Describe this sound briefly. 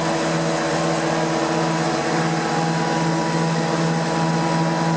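Prochem Performer 405 truck-mount carpet cleaner running: its Nissan A15 four-cylinder engine driving a Sutorbilt Roots-type vacuum blower. The sound is a loud, steady drone with steady hum tones, held at a constant speed with no revving.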